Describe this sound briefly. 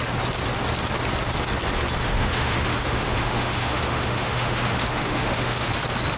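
Steady rain falling on wet paved ground and into shallow puddles: an even hiss of many small drop impacts.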